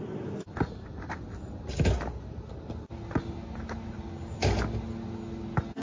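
A basketball bouncing hard on an outdoor court, five sharp bangs about a second and a quarter apart, two of them heavier with a short low rumble.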